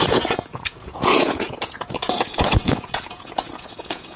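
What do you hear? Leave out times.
A person slurping, sucking and chewing meat off a braised fish head close to a clip-on microphone: irregular wet smacks and clicks.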